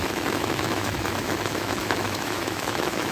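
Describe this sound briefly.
Heavy rain pouring steadily onto flooded rice paddies, a dense even hiss.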